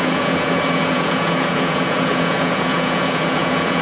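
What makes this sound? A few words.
laser printer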